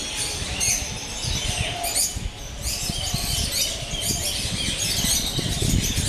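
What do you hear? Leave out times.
A dense flock of caged small birds, canaries among them, chirping and singing together in rapid, overlapping trills.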